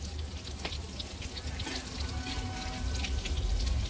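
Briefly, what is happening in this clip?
Bread-coated potato cutlets frying in hot oil in a kadhai, sizzling steadily, with a few light clicks as they are turned. A steady low rumble runs underneath.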